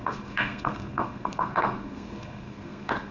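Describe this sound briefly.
Small glass bowl knocked against the rim of a glass mixing bowl to shake out fried onion.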